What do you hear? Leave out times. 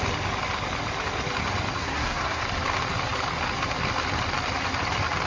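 Motorcycle riding at road speed, its engine running under a steady rush of wind noise.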